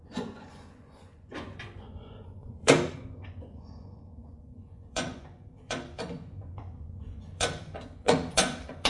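Metal clicks and clinks of a lawn tractor's PTO cable end and its wire retaining clip being worked into a steel bracket by hand. About ten separate clicks, the loudest about two and a half seconds in, with several in quick succession near the end.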